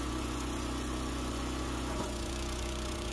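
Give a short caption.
Wolfe Ridge 28C gas-powered log splitter's engine running steadily.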